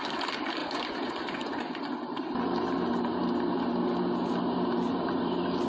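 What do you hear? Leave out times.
Even outdoor hiss from a broadcast's course microphones.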